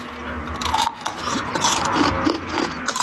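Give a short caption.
Crunching and chewing of coloured ice: a dense run of crisp cracks and chews. A faint steady low hum runs underneath.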